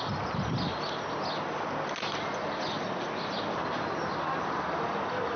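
Small birds chirping, short calls two or three a second, over a steady outdoor hiss. A few dull low thuds come in the first second, and one sharp click about two seconds in is the loudest sound.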